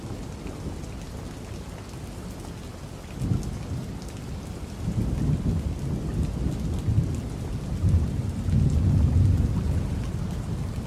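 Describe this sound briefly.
Thunderstorm.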